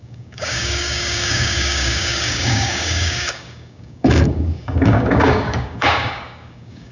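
Cordless drill running steadily for about three seconds as it bores a hole through a wooden block held in a vise. The drill then stops, and a loud knock and rattling follow as it is set down on a wooden workbench, with another sharp knock about two seconds later as the block is freed from the vise.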